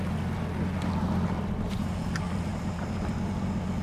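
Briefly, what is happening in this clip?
A boat's engine idling steadily with a low hum, with a couple of faint clicks.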